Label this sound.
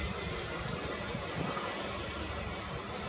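bird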